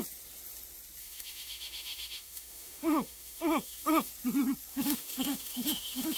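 Dogs barking: one bark at the start, then after a pause of about three seconds a rapid run of barks, about two a second and coming faster toward the end, as the dogs are set on to attack.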